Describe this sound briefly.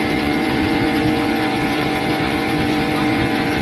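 An airliner's jet engines heard from inside the cabin during the climb after takeoff: a steady drone with several constant tones over a rushing hiss.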